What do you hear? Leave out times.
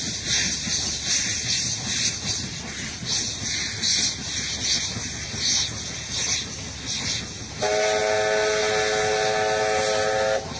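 Steam locomotive working hard, its exhaust beating out rhythmic chuffs over a steady hiss of steam.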